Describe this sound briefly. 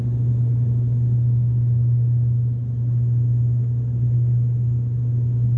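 Airliner engines at takeoff power heard from inside the passenger cabin during the takeoff and climb: a loud, steady low drone over a rumble.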